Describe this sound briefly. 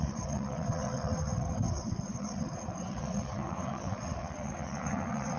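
Insects chirping in a steady, high-pitched pulsing drone.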